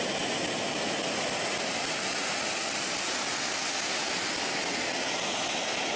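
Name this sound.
model jet turbine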